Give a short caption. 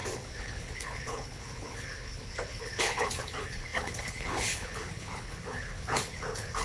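A German shepherd chewing and mouthing a plastic scrub brush.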